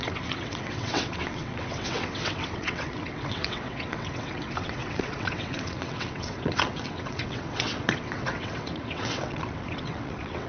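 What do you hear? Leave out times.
A cat chewing raw salmon close up.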